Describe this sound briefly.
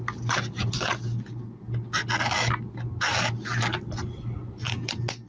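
Felt-tip marker drawn along the edges of a cardstock card in short, irregular scratchy strokes, with the card shifted about in the hands.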